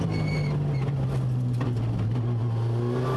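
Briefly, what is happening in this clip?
Ford Fiesta R5's turbocharged 1.6-litre four-cylinder engine, heard from inside the cabin, accelerating hard through the gears.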